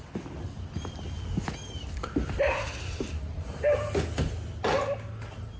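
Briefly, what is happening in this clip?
A dog yipping and whimpering now and then.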